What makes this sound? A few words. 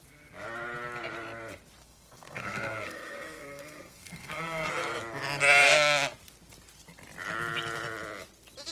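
sheep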